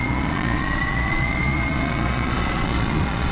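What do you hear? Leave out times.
Sur Ron Light Bee electric dirt bike being ridden: its electric motor and drivetrain whine over a constant rushing noise.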